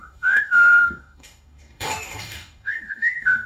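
A person whistling in short, pure notes that slide upward, with a sharp click about half a second in. A brief rustle comes between the whistles, and two more rising notes follow near the end.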